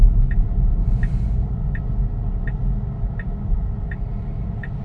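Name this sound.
turn signal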